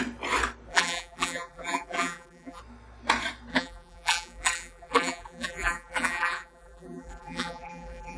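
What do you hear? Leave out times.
Metal spatulas scraping and tapping on the frozen steel plate of a rolled-ice-cream pan as a crunchy snack-flecked ice cream base is spread and smoothed into a thin sheet.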